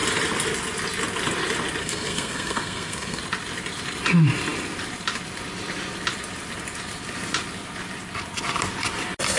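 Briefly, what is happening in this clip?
Hot water poured from an electric kettle into a glass teapot over loose tea in a mesh infuser: a steady pouring trickle.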